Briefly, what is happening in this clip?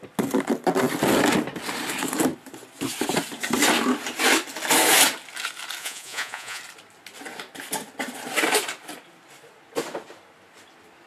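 A cardboard shipping case being opened and emptied: tape torn, flaps pulled back, and shrink-wrapped boxes slid out and set down, in irregular bursts of scraping, tearing and rustling.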